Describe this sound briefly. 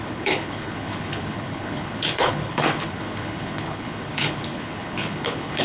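Metal spoon tapping and clinking against a springform cake ring while mayonnaise salad is spread and levelled inside it: about half a dozen scattered sharp clicks.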